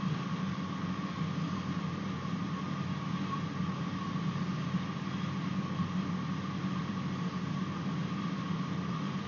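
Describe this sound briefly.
Steady background hum and hiss, a low hum with a fainter, higher steady tone above it, unchanging throughout with no distinct events.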